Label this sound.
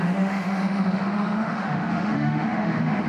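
race car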